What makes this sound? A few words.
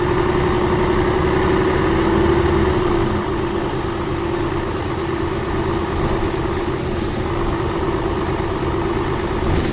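bus engine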